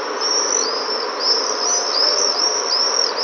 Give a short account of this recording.
Recorded with a parabolic microphone, swifts flying over Tierney Road, London